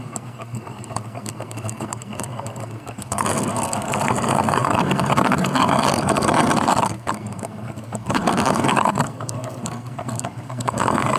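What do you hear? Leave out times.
Subaru Sambar mini truck running while its Fisher Trailblazer V-plow pushes snow, with a steady engine hum under rattling and scraping.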